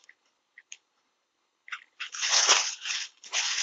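Crinkling handling noise as cotton yarn cakes are picked up and moved about, in two short noisy bursts in the second half after about two seconds of near quiet broken only by a few faint clicks.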